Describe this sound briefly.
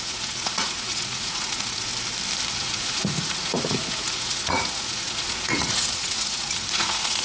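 Chicken strips, onions and bell peppers sizzling in a stainless steel skillet, stirred with metal tongs that clack against the pan several times.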